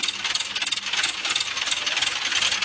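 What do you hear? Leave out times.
ACE 12-tonne hydra crane's diesel engine running steadily while the crane holds a cable drum on its hook.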